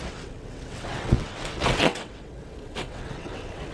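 Contact sounds of a fast Kenpo self-defense technique between two partners: sharp slaps of a block and hand strikes, with uniform rustle and bare feet stepping on mats. The hardest hit comes about a third of the way in, a quick pair follows near the middle, and a lighter one comes about three seconds in.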